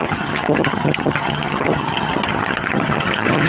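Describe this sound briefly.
Rain falling on a wet street, a dense crackling patter.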